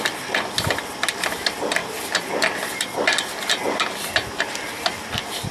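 Light, irregular metallic clicks, several a second, from an M14 locking wheel bolt being turned in by hand on its threads in an alloy wheel hub.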